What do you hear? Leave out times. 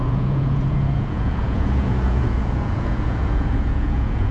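Road traffic passing on the avenue beside the bike lane, over a steady low rumble.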